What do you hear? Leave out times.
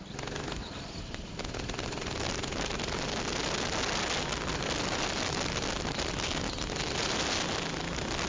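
Go-kart engine running hard at racing speed, with wind noise on the microphone.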